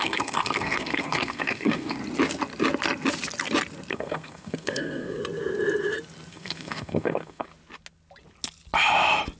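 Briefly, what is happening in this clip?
Close-miked chewing of sauced fried chicken.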